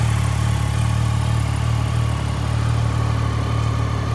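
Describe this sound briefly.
2017 Triumph Daytona 675's three-cylinder engine idling steadily through an aftermarket Arrow exhaust.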